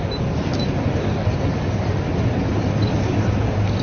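Steady low rumble of outdoor city background noise, even in level with no distinct events.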